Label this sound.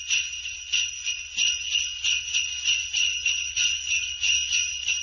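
sleigh bells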